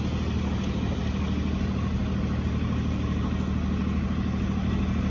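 An engine running steadily at an even speed, a low hum that does not change.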